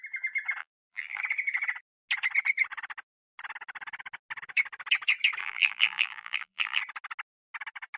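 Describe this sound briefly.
Yellow-vented bulbuls (trucukan) calling noisily: harsh, rapid chattering in bursts that stop and start.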